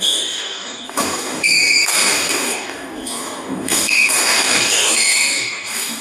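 Badminton rally on an indoor court: several sharp racket strikes on the shuttlecock, the loudest about a second in, with short high-pitched shoe squeaks and footfalls on the court floor between them, echoing in a large hall.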